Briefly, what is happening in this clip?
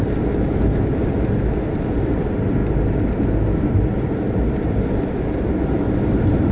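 Car driving at a steady speed.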